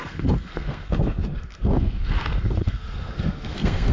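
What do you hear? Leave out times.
Wind rumbling on the microphone.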